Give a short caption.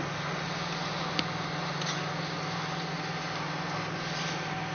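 Steady hum of running repair-bench equipment with a faint held whine, broken by a few light clicks and taps of small tools.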